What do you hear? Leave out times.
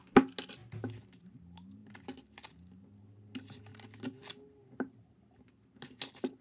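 Glass mason jar being handled.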